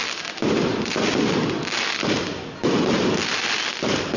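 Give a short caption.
Fireworks finale: a dense, continuous run of crackling pops and sharp bangs from bursting shells.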